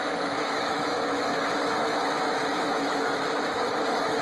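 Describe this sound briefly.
A pack of NASCAR Sprint Cup stock cars' V8 engines running at racing speed as the field passes.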